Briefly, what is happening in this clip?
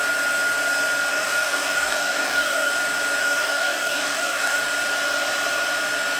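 Handheld craft heat tool blowing hot air steadily, its fan giving a steady high whine over the rush of air, drying a gel-medium image transfer.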